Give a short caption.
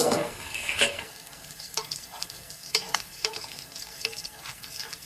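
Pork pieces deep-frying in hot oil in a metal wok, with a steady sizzle and constant small crackles, while a metal skimmer stirs through the oil and lifts out the pork, which has turned golden.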